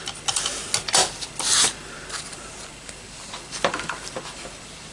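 A few light plastic clicks, one sharp and loudest about a second in, and a short rustle, as a black stamping ink pad's plastic lid is snapped shut and the pad slid aside on the craft mat.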